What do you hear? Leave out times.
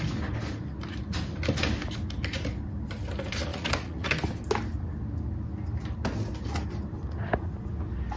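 Kittens playing on a cat tree: irregular light taps, scuffs and claw scratches of paws on the wooden base and sisal posts.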